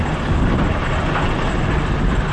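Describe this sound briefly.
Blizzard wind buffeting the microphone as a loud, steady rumble and rush.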